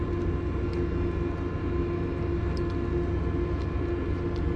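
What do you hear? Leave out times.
Steady machinery drone with several fixed humming tones, unchanging in level, with a few faint ticks scattered through it.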